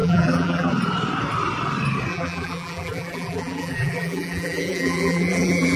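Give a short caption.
Motor vehicle engines running.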